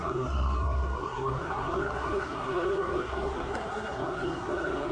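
Emergency vehicle siren: one slow falling wail, then about one and a half seconds in it switches to a fast up-and-down yelp, cycling about twice a second.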